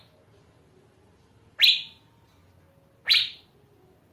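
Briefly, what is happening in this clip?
Asian fairy-bluebird calling.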